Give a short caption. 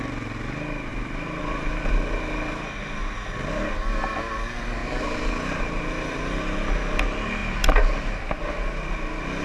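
Honda Africa Twin's parallel-twin engine pulling along a dirt trail, the revs rising and falling as the throttle is worked, over a steady low rumble.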